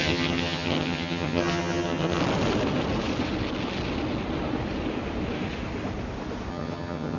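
Deep rumbling roar of explosions, swelling just after the start and again more strongly about a second in, then running on steadily and slowly easing.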